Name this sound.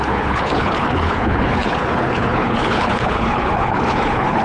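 engine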